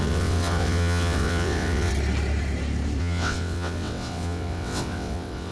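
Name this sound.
engine, cleaver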